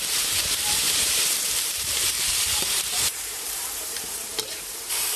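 Water spinach sizzling as it stir-fries in a hot wok. The hiss drops abruptly about three seconds in and goes on more quietly, with one sharp click a little later.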